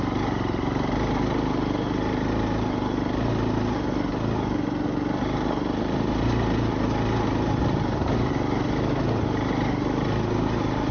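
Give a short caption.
Hero Xpulse 200's single-cylinder four-stroke engine running steadily as the motorcycle is ridden off-road, the revs rising and falling a little, with a few faint clicks.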